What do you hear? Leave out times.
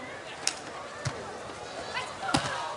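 Beach volleyball rally: about six sharp slaps of hands and arms striking the ball, spaced irregularly through the rally.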